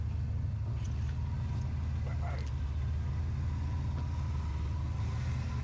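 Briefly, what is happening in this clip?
Off-road vehicle engine running loud at crawling speed, its pitch rising and falling with the throttle.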